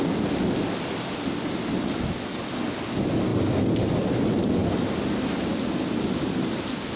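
Heavy rain and strong wind of a severe thunderstorm, a loud steady rush that dips briefly and swells again about two and a half seconds in.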